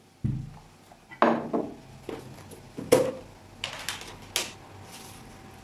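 A frying pan set down on a wooden table with a low thud, followed by a run of sharper knocks and clatters as dishes are handled and a bowl is put down beside it.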